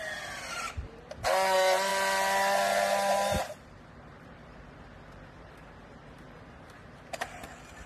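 Battery-powered handheld strapping tool working a plastic baling strap: its motor runs twice briefly as it tensions the strap, then gives a louder steady buzz for about two seconds as it friction-welds the strap joint. Two sharp clicks follow near the end.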